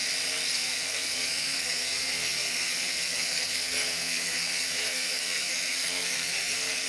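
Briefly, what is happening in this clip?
Motor and propeller of a small radio-controlled aircraft, heard from the onboard camera.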